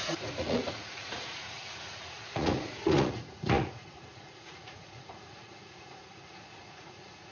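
Chicken and masala sizzling in a wok, then a glass lid set down on the wok with a few knocks and clanks about two and a half seconds in; the sizzling goes on quieter under the lid.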